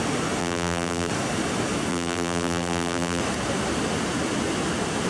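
Steady rush of a full-flowing waterfall, high water pouring over rock ledges.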